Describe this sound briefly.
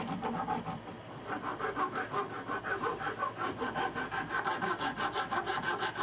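Hand file scraping back and forth in quick strokes across the edge of an oak board, shaping the strop's handle.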